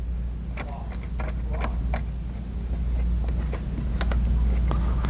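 Scattered light clicks and knocks of a featherboard and a wooden test piece being positioned against a router table fence, over a steady low hum.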